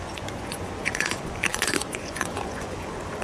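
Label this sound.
cat eating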